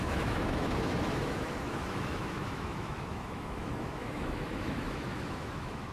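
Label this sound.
ocean waves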